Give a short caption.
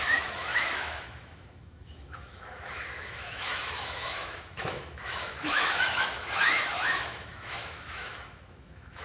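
Traxxas Rustler VXL radio-controlled truck's brushless electric motor whining in repeated bursts as it accelerates and lets off, with tyres scrubbing on a hard tile floor.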